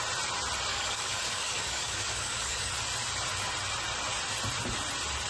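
Tortilla smeared with birria sauce frying in a nonstick pan, a steady sizzle. The sizzle quietens near the end.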